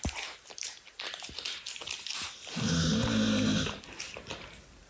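Puppy gnawing a rawhide chew bone: scattered wet clicks and crunches of teeth on hide. About three seconds in, the puppy gives a low, drawn-out groan lasting about a second, the loudest sound.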